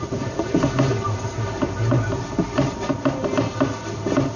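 Hands handling a painted plastic motorcycle fairing, giving irregular light taps and knocks as it is gripped and rubbed.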